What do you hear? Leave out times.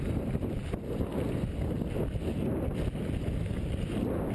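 Steady wind rush and rumble on the microphone of a camera riding a mountain bike down a dirt road, with small rattles from the bumpy surface throughout.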